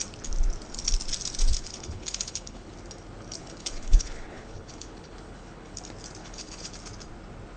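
Solid-link metal bracelet of an AVI-8 Blakeslee chronograph rattling in several short bursts as the watch is shaken in the hand, with one dull bump about halfway through. The rattle comes from links that sit a little loose.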